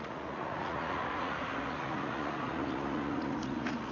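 A distant engine drone that swells about half a second in and fades toward the end, as of something passing by, with one sharp click at the start.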